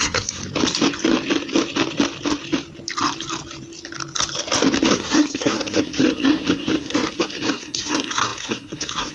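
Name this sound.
ice chewing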